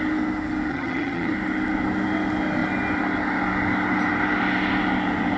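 Farm diesel engines running: a Renault Ceres tractor idling close by and a Claas Lexion 530 combine harvester driving up the road towards it. Together they make a steady drone that grows slowly louder as the combine nears.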